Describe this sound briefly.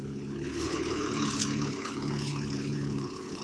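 Motor vehicle engine running.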